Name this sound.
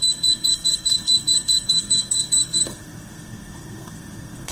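soldering iron beeper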